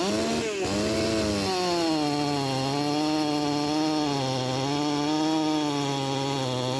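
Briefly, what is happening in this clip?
Ported 50cc two-stroke chainsaw running at high revs.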